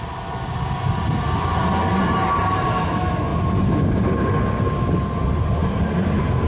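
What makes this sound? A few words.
electric train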